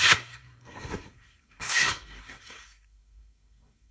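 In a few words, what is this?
paper cutting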